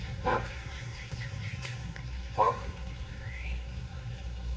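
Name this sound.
animal call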